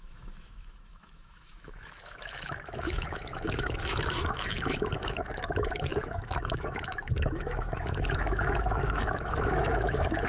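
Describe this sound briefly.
Water splashing and trickling around a stand-up paddleboard moving through choppy sea.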